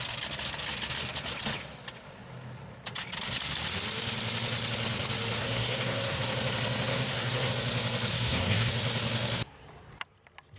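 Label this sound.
aircraft engine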